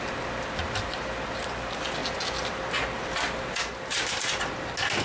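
Metal bolts clicking and clinking as they are picked over and set into a cast outboard cylinder head: scattered light clicks at first, then a quick run of sharper clinks in the second half.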